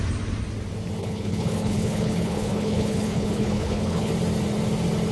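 Steady low machine hum, with a steadier, higher tone joining about a second in and holding.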